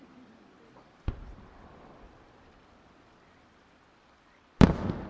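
Aerial firework shells bursting: a sharp bang about a second in, then a much louder bang near the end with a few smaller cracks after it, each bang trailing off in echo.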